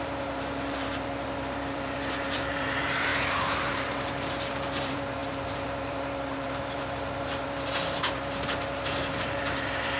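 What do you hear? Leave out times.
Tow truck engine running at a steady fast idle.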